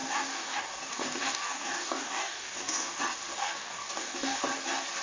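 Spatula stirring and scraping a sautéed onion, garlic and sauce mixture in a non-stick kadai, with a light sizzle from frying on a low gas flame. The scraping comes in repeated short strokes.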